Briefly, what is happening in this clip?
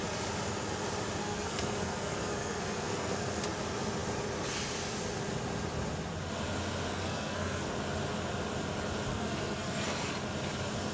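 Bucket truck's engine running steadily to power the Altec AM55-MH aerial boom as it is swung and lowered, with a steady hum.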